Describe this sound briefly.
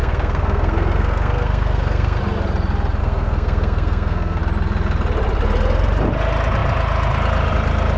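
Deutz 55F tractor's diesel engine running steadily while pulling a row cultivator between okra rows.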